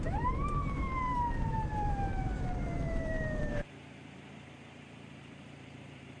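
Mitsubishi L300 ambulance siren giving one wail: a quick rise, then a slow falling tone lasting about three seconds, over loud road and engine noise. It cuts off abruptly about four seconds in, leaving only a quieter steady low hum.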